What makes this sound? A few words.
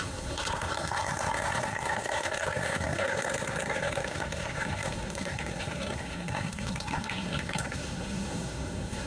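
pouring water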